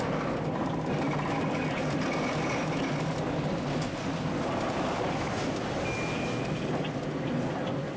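Historic Gotha-built tram running along street track, heard from inside the driver's cab: a steady running noise, with a brief high-pitched tone twice.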